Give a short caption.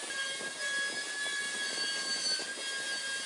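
Hand saw cutting through a wooden block in repeated back-and-forth rasping strokes, with a steady high ringing tone alongside for much of the time.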